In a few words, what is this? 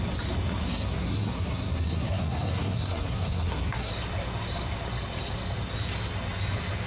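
cricket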